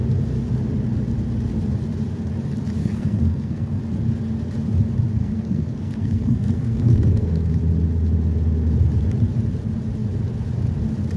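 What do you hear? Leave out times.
Steady low engine and road rumble heard inside a moving car's cabin, swelling a little at times.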